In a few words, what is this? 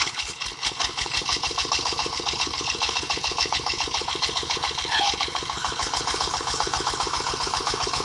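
diesel engine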